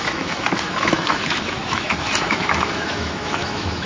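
A hand groping in a shallow hole of muddy water, making small irregular splashes and squelches of wet mud.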